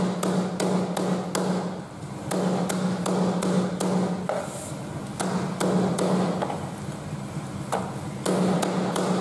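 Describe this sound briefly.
A heavy cleaver chopping rapidly and steadily on a cutting board, mincing raw sea snake meat.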